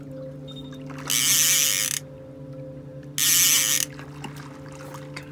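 Outboard motor running at trolling speed with a steady low hum. Twice in the middle it is covered by a short, loud hissing rush lasting under a second each.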